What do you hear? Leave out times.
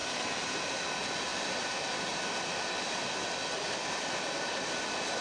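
Union Pacific freight train passing at speed.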